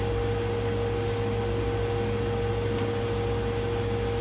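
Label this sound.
hum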